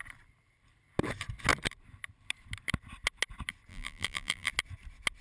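Branches and twigs of a fallen tree cracking and rustling as they are pushed and handled close by. After about a second of near quiet, a quick, irregular run of sharp snaps and clicks begins and goes on.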